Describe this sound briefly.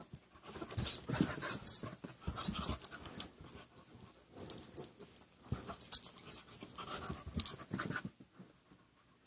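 A rat terrier and a larger mixed-breed dog play-wrestling: panting.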